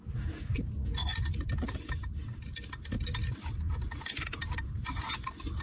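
Scattered light metallic clinks and scrapes as a telescoping magnet pickup tool probes inside an aluminium engine oil filter housing, fishing out a loose screw.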